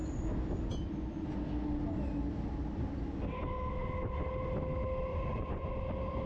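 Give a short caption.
Electric suburban (EMU) train running, heard from inside the coach: a steady rumble of wheels on rail under an electric motor whine.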